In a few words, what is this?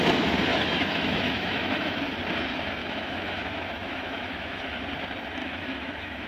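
freight train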